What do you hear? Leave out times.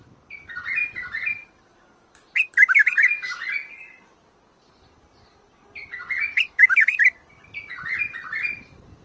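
White-eared bulbul (Iraqi bulbul) singing.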